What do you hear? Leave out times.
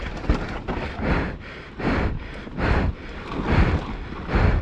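Specialized Demo downhill mountain bike ridden fast down a dry, rocky dirt trail: tyres rolling over loose dirt and stones, the bike knocking and rattling over bumps, and wind rushing over the microphone.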